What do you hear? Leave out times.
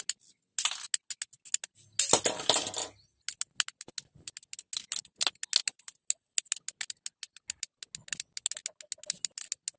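Hobby nippers snipping plastic model-kit parts off their runners: a long irregular string of sharp plastic clicks and snaps.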